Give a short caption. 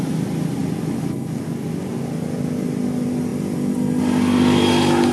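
A motor vehicle engine running steadily, swelling and easing a little.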